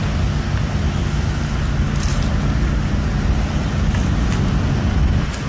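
Steady low rumble of motor traffic, with a few faint ticks.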